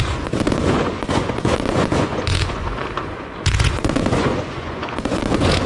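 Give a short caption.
Aerial fireworks display.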